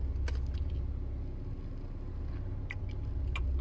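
Steady low rumble of a car idling, heard inside the cabin. A few short crisp clicks of chewing a Pop-Tart come over it.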